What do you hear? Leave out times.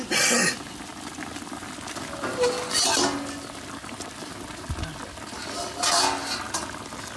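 Metal spatula scraping and clanking against a stainless-steel wok and the upturned steel basin used as its lid as the lid is pried up and lifted, several ringing metal clanks. The braise simmers in the wok underneath.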